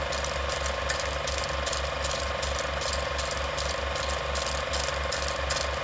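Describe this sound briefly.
Film projector running with a fast, even clatter and a steady hum.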